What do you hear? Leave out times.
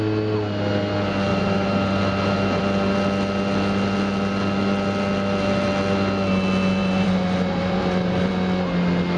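Electric outrunner motor (HeadsUpRC 4248-800) turning a 13x6.5 APC propeller on an RC L-4 Grasshopper model, whining steadily in flight, heard from on board the plane.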